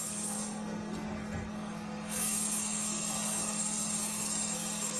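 Haas VF-2 CNC vertical machining center milling under flood coolant: a steady spindle hum under a hiss of coolant spray and cutting. The hiss thins out about a second in and comes back a second or so later.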